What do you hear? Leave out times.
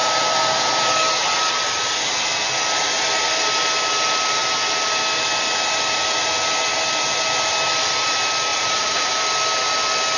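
Conair hand-held hair dryer running steadily, a rushing blow with a high whine.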